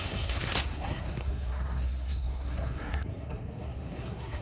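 Rustling of leaves and brush as someone moves through garden plants, with scattered crackles in the first second. A short falling bird chirp comes about two seconds in.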